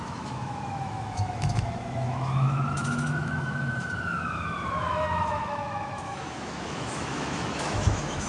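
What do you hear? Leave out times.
An emergency-vehicle siren wailing over steady street noise.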